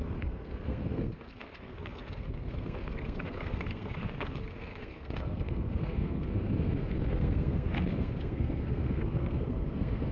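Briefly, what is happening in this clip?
Wind buffeting the microphone and mountain bike tyres rumbling over a dirt singletrack during a fast descent.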